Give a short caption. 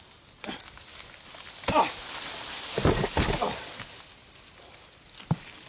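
An axe chopping into a palm trunk.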